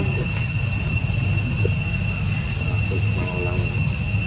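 Insect chorus in the forest: a steady, unbroken high-pitched drone over a low rumble, with a brief faint call about three and a half seconds in.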